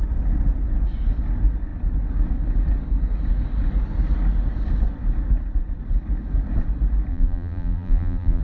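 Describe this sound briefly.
Wind buffeting the microphone of an action camera carried on a moving bike ride, a steady low rumble.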